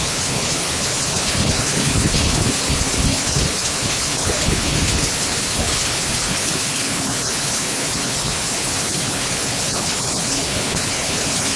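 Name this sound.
rain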